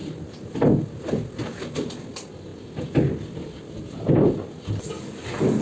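Irregular knocks and bumps from gypsum board pieces being handled and pressed against a ceiling during installation, about five in all, the two loudest in the second half.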